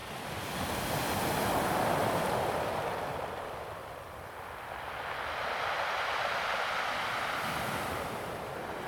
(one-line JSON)
{"title": "Qixingtan Beach, Xincheng Township - the waves", "date": "2016-07-19 14:27:00", "description": "sound of the waves\nZoom H2n MS+XY +Sptial Audio", "latitude": "24.04", "longitude": "121.62", "altitude": "6", "timezone": "Asia/Taipei"}